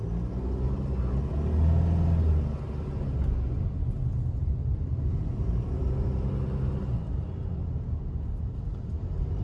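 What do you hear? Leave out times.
Car driving, heard from inside the cabin: a steady low rumble of engine and road noise.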